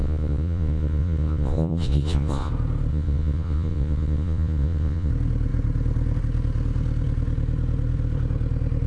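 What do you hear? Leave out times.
Kawasaki Z900RS inline-four engine running at low revs as the motorcycle rolls slowly.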